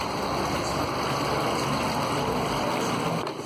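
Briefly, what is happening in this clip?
Water running steadily down a small decorative rock waterfall.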